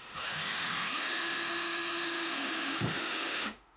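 Cordless drill-driver running steadily for about three seconds, driving a coarse drywall screw through the cabinet back into a wall stud, then stopping suddenly.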